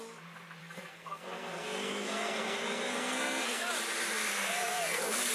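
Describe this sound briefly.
Ford Escort Mk2 rally car's four-cylinder engine revving hard and being driven through bends, its pitch climbing and dropping again and again through gear changes and lifts.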